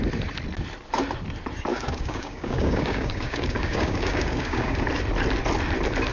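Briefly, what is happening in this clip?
Mountain bike riding over sandstone slickrock: a heavy low rumble of tyres and wind on the camera microphone, with frequent knocks and rattles from the bike.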